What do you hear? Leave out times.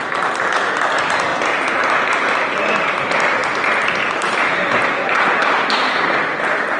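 Spectators applauding in a sports hall after a table tennis point, a patter of claps that runs on as a steady hiss.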